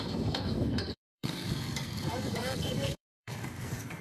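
Malpura batter deep-frying in a large wok of hot oil, sizzling with quick crackles over a steady low rumble. After a brief cut, the crackling gives way to street noise with a voice in the background.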